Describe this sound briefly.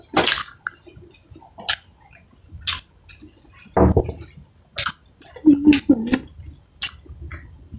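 Eating sounds.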